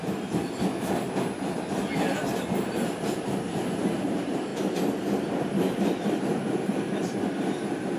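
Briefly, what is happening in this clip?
Inside an R142 subway car running at speed: a steady rumble of wheels and track with scattered clicks, slowly growing louder.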